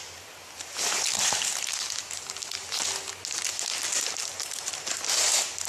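Handling noise close to the microphone: a rustle about half a second in, then a string of irregular clicks and knocks, as the camera is gripped and adjusted.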